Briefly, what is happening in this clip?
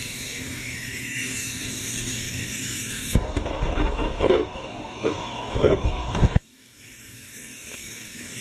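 Small electric motor of a K'nex toy truck running with a steady whine through its plastic gear train as the truck drives.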